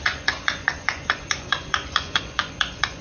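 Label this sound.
clicking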